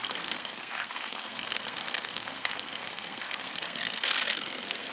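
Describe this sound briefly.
Wind and road noise picked up by a bicycle's handlebar-mounted camera while riding: a steady rushing hiss crackling with many small irregular ticks from the tyre and bike on the road surface.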